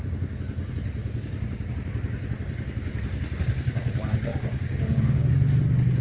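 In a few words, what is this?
engine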